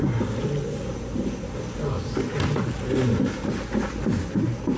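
Low, muffled voices murmuring, with a few light knocks and clicks.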